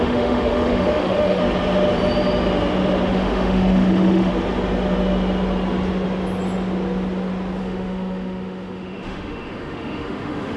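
A Madrid Metro Serie 7000/9000 train runs into an underground station and comes to a stop, its steady motor hum dying away about eight and a half seconds in. A few short high beeps follow, then a rising motor whine as a train starts to pull away near the end.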